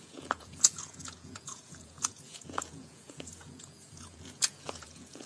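Close-up chewing of chicken curry and rice, with wet mouth clicks and smacks at irregular intervals.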